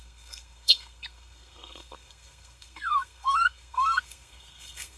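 Baby monkey giving three short high calls about half a second apart, each dipping and then rising in pitch, with a sharp click about a second in.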